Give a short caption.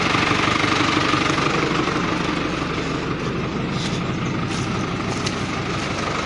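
New Holland tractor's diesel engine idling steadily.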